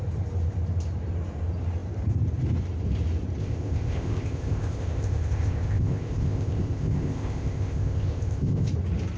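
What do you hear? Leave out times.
Inside a natural-gas city bus on the move: a steady low engine and road rumble.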